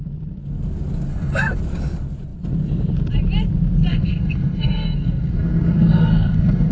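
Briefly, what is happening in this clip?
Car engine running at low revs, heard inside the cabin, its pitch rising and falling gently as the car is driven slowly. A faint steady high whine sits over it for the first part.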